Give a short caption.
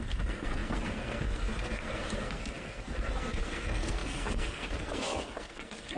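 Mountain bike riding down a rough dirt trail: tyres rolling and skidding over dirt and rocks, with the bike rattling and knocking over bumps. Gusts of wind buffet the camera microphone.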